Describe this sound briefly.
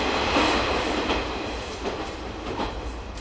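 Train running on jointed track, heard from inside the carriage: a steady rumble with rail-joint clicks.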